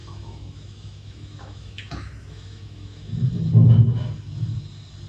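A man taking a mouthful of stout from a glass and swallowing: faint mouth and glass clicks about one and a half seconds in, then a short low hum from his throat about three and a half seconds in.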